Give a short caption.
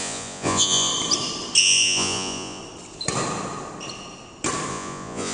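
Badminton rally.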